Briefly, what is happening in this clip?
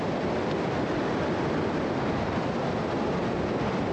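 Loud, steady rush of wind on the microphone and road noise from a truck driving at highway speed.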